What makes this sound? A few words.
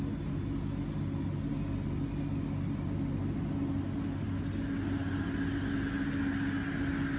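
light-rail train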